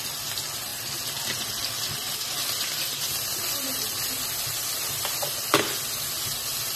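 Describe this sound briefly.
Onions, tomatoes and garlic sizzling in hot oil in a frying pan, a steady hiss with scattered small clicks.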